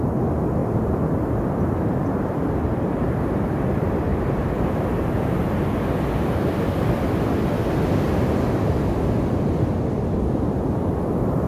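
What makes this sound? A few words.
ocean waves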